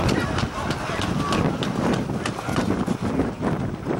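Spectators talking in a crowd, with the scattered hoofbeats of a horse ridden past close by on grass.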